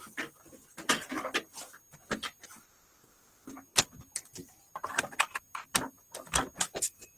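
Irregular clicks, knocks and rattling from cables and equipment being handled near the microphone while a computer is plugged in, with a short lull about two and a half seconds in.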